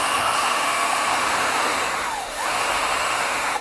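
Cordless drill-driver running steadily, backing hinge screws out of a door. Its motor pitch dips briefly just past halfway and comes back up, and it stops just before the end.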